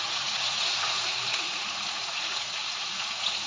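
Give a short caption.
Chicken pieces sizzling in a hot wok as soy sauce is poured over them: a steady hiss that slowly dies down.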